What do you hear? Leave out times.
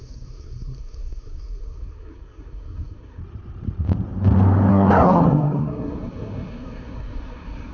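Street traffic.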